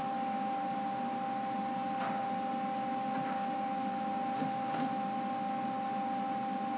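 Steady electrical hum with a constant high-pitched tone and a few faint ticks.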